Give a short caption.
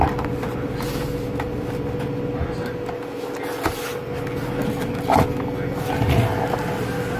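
Plastic back cover of an LCD monitor being pried open and handled, with a few sharp clicks.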